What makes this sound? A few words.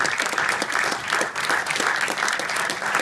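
applause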